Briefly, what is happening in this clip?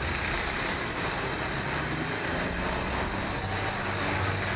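Engines of many full-size demolition derby cars running together as a steady low rumble that swells and fades.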